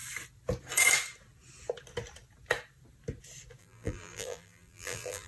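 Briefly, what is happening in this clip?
Cardstock being handled on a craft mat, with a few light taps and clicks.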